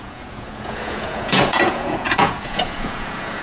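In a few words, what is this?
plastic panel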